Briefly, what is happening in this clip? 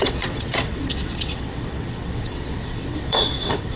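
Small sharp clicks and taps as a metal falconry swivel and leather jess are handled and fitted together.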